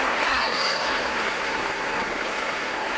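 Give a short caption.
An audience applauding in a large gym hall, with a few voices calling out over the clapping; the applause slowly fades.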